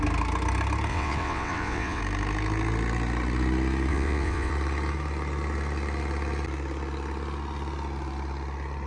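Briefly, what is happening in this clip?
A vehicle engine working hard under load as a stuck vehicle is hauled out of the mud.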